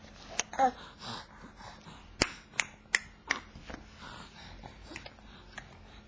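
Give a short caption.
A baby's short grunts and breathy vocal sounds.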